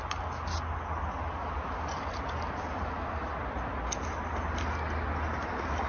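Steady low outdoor rumble, typical of wind on the microphone, with a few faint sharp clicks and ticks as split pine kindling is handled and set in a steel campfire ring.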